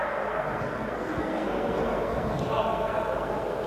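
Steady background murmur of voices in an indoor sports hall, with no distinct impacts.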